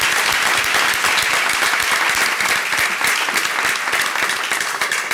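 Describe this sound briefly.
Audience applauding, many hands clapping at once.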